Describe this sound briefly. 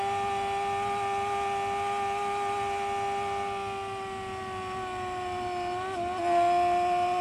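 Honda HRC superbike's inline-four engine at full throttle, heard on board: a steady high-revving note held for long stretches.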